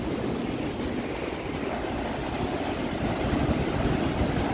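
Sea surf washing and breaking onto a sandy beach, mixed with wind rumbling on the phone's microphone. It grows a little louder in the second half.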